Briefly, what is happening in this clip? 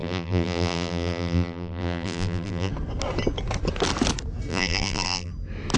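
Mate gear being handled: a thermos, a metal mate cup and a bag with a crisp packet, giving irregular clinks, knocks and crackles.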